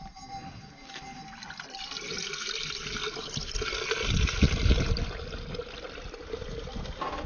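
Liquid pouring and splashing that builds up over a few seconds, with heavier splashes about halfway through.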